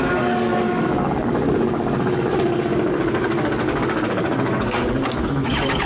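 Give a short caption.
Racing motorcycle engines running and revving, their pitch rising and falling.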